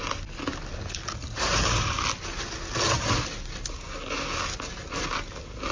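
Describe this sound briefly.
Crushed ice being bitten and chewed close to the microphone: a dense, continuous run of crisp crunches and crackles, with a few louder bites standing out.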